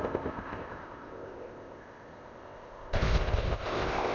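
A BMW hatchback's engine pulling away, its sound fading over about three seconds. Then, a little after three seconds in, a sudden loud low rumble of traffic and wind noise takes over.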